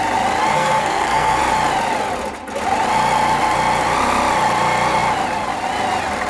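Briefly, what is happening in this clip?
Handi Quilter Infinity longarm quilting machine stitching free-motion swirls, a steady whirring run whose pitch wavers as it is guided across the quilt.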